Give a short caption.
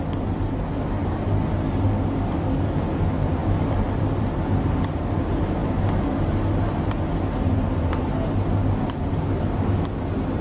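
Writing strokes: a writing tip scratching across a surface in short, irregular strokes as something is drawn and written, over a steady low hum.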